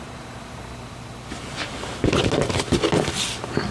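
Cardboard LP record jackets being handled: quiet for the first half, then a quick run of sharp rustles and taps from about halfway through, the loudest a little after the middle.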